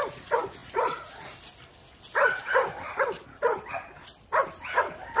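A dog, in the middle of a litter of blue XL bully puppies, barks in quick runs of short barks, about two to three a second, with short pauses about one and a half and four seconds in.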